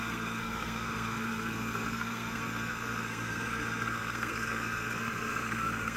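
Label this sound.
bulldozer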